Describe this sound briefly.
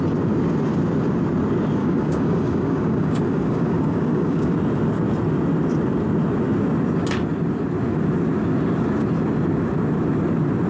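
Steady cabin noise of an Airbus A320-family jet airliner in flight: a constant low rush of jet engines and airflow heard from inside the cabin.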